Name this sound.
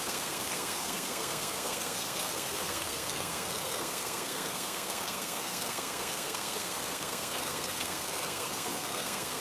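rain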